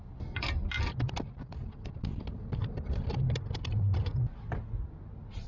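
Lug nuts clinking and clicking against the studs and steel wheel as they are threaded on by hand and then turned with a four-way cross lug wrench. A quick run of sharp metallic clicks, loudest about a second in, with a few dull knocks after that.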